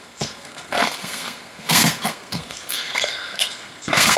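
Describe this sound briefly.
Packing tape on a cardboard box being cut with scissors and torn open.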